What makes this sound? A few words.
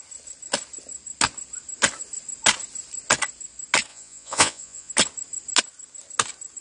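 hoe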